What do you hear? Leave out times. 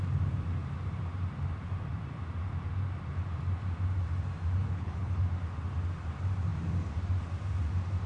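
Steady low rumble of a car driving at an even pace, heard from inside the cabin.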